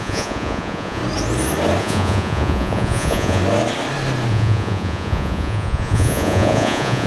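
Mitsubishi Pajero Sport 2.4 four-cylinder turbo-diesel idling through a full aftermarket quiet-type performance exhaust, its engine note rising with three throttle blips and falling back to idle each time.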